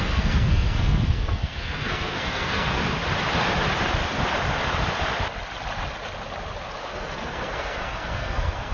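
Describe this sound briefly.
Water rushing and foaming in the bow wave and wake of a Hallberg-Rassy 54 sailing yacht running downwind at about 9.5 knots, with wind buffeting the microphone.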